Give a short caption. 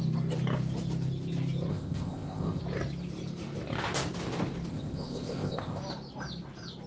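Chickens and pigs in a backyard pen: scattered knocks and rustles.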